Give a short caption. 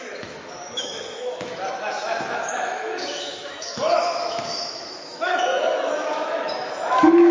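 Basketball game sound in an indoor hall: a ball bouncing on the hardwood court.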